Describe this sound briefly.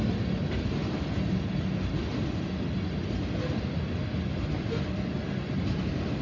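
Freight train of oil tank cars rolling steadily past, a constant rumble with the wheels clicking over the rail joints.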